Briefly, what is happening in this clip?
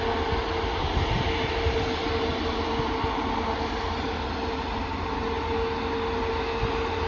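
Jet engines of a Cathay Pacific twin-engine airliner on the runway, running with a steady whine, over a low rumble of wind on the microphone.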